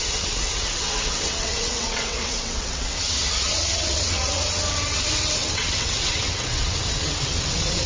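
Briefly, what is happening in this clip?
Eggplant slices sizzling as they shallow-fry in oil in a nonstick pan, stirred with a spatula, over a low steady hum. A few light clicks come through.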